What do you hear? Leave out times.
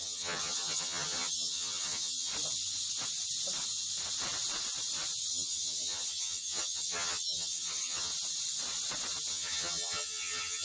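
Steady, loud hiss of recording noise.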